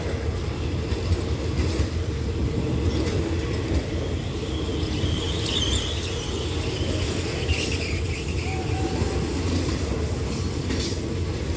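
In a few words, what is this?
passenger train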